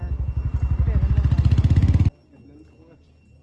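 Motorcycle engine running close by, its even low pulsing growing louder and quicker, then cut off abruptly about two seconds in.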